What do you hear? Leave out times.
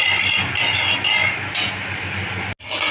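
A spoon scraping and knocking against a metal kadai as sliced onions are stirred in hot oil, in quick irregular clatters over a low sizzle.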